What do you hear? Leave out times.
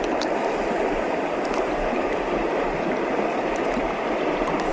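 Shallow river water running steadily over stones and around the wading angler's legs, with a few faint clicks.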